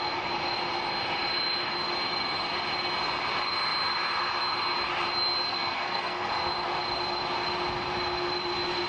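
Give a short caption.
Airbus A330's turbofan jet engines running while the airliner taxis.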